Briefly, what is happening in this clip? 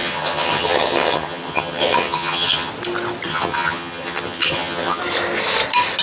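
Metal spoon and fork clinking and scraping against a ceramic bowl while eating noodle soup: a scattered series of short clinks, some with a brief ring.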